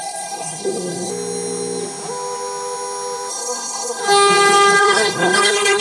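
CNC router carving wood: a steady whine in held tones that stop and change pitch as the machine moves. About three and a half seconds in it grows louder, with the harsh hiss of the bit cutting into the timber.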